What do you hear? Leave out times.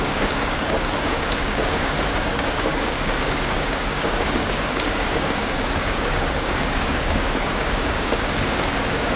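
Steady rain: an even, dense hiss of falling drops that runs on without a break.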